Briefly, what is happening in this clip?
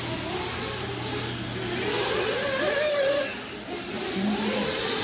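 Radio-controlled off-road race cars running laps on an indoor dirt track, several motors at once, their pitch rising and falling as they accelerate and brake, over a steady low hum.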